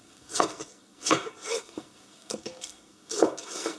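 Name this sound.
knife chopping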